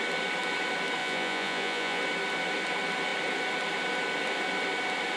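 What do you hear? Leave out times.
DC TIG welding arc from a Miller Diversion inverter welder, burning steadily on steel sheet as filler rod is fed into the puddle.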